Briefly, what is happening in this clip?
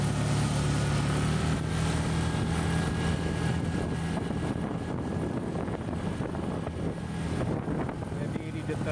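Motorcycle engine running while being ridden, heard from the rider's seat.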